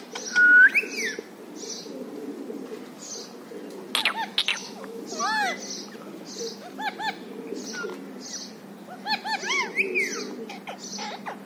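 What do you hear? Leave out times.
Several caged rose-ringed parakeets (Indian ringnecks) calling: a busy run of short chirps and squawks that bend up and down in pitch, mixed with bits of speech-like mimicked talk.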